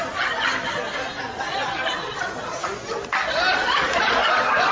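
Several people chattering and snickering under their breath. A sharp click or knock comes a little past three seconds in, followed by louder laughter and voices.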